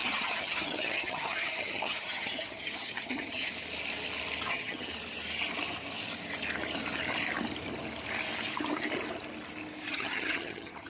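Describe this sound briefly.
Water from a hose gushing and splashing into a plastic tub of raw rice, filling it to wash the rice.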